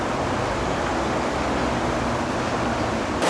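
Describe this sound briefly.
Wind buffeting the camcorder's microphone in uneven gusts.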